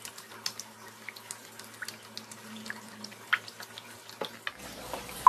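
A gloved hand beating thin batter in a plastic bowl: faint, irregular wet slaps and drips as the fingers churn the runny mixture.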